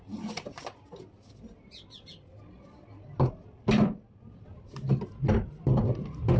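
A metal rod knocking against a wooden board: a string of about six sharp, clinking knocks, irregularly spaced, mostly in the second half.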